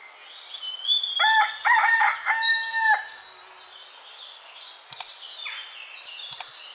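A rooster crowing once, a cock-a-doodle-doo starting about a second in, with its last note held. Faint bird chirps sound around it, and a short high chime comes near the end.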